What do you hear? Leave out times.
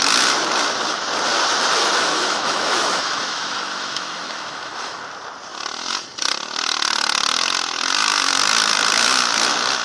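Yamaha motocross bike's engine revving up and down under hard riding on a dirt track.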